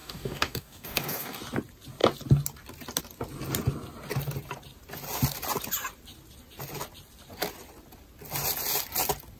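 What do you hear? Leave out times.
Cockatiels' beaks and feet tapping, clicking and scratching on a wooden tabletop and at the things on it, an irregular run of light taps and clicks with scraping in between.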